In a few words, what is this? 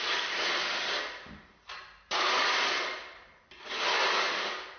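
trowel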